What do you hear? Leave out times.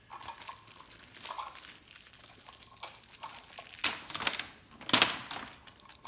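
Plastic toy packaging and small plastic parts being handled: crinkling and rustling with scattered clicks.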